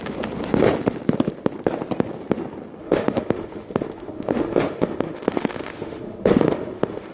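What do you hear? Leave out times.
Many fireworks going off at once: a dense run of sharp bangs and crackling.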